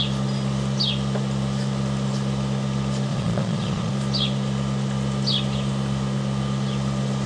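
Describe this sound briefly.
A forged 52100-steel kitchen knife chopping carrot on a wooden cutting board: a fast run of knocks.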